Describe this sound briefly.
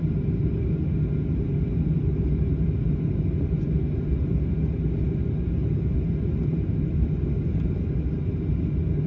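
Jet airliner cabin noise while taxiing: the steady low rumble of the engines at taxi power, with a faint, steady high engine whine above it.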